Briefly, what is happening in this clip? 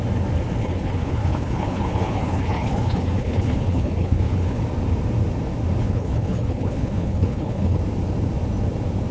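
Car driving through city streets: a steady low rumble of engine and road noise.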